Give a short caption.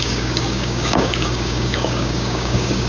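Someone chewing and biting food: scattered small wet clicks and crunches.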